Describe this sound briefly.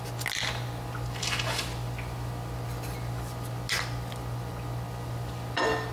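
A few sharp clinks and knocks as the glass lid, a plastic basket and copper tongs are handled at a slow-cooker pickle pot used to clean flux off soldered silver.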